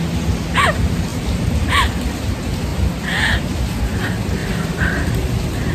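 Heavy rain pouring steadily, a dense hiss with a deep low rumble underneath.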